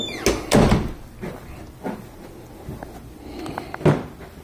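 Interior door being closed: a short falling squeak, then a loud knock about a second in, and a lighter knock near the end.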